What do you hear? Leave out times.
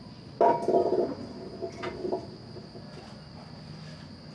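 Metal cookware handled on a gas hob.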